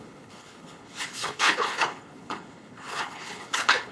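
Scissors cutting through a sheet of light purple paper, in two runs of short snips, the first about a second in and the second about three seconds in.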